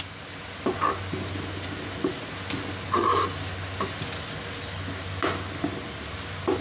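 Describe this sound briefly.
A steel spoon stirring onion masala as it fries in oil in a frying pan: irregular clinks and scrapes of the spoon against the pan over a steady sizzle.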